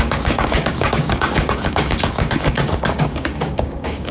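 A deck of tarot cards being shuffled by hand: a quick, uneven run of sharp card-edge clicks and flicks that slows and stops near the end.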